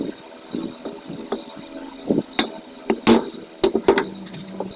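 Sharp metal knocks and clinks of a steel oil-seal driver against an aluminium motorcycle crankcase while an oil seal is seated in its bore. The knocks come irregularly from about two and a half seconds in, the loudest just after three seconds.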